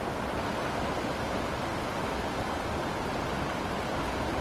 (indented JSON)
{
  "title": "Sanxia River, Sanxia Dist., New Taipei City - The sound of water streams",
  "date": "2012-07-08 07:15:00",
  "description": "The sound of water streams\nSony PCM D50",
  "latitude": "24.93",
  "longitude": "121.37",
  "altitude": "39",
  "timezone": "Asia/Taipei"
}